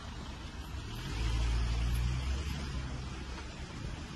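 A motor vehicle's engine passing close by on the street, a low hum that swells about a second in and fades after about three seconds, over general traffic noise.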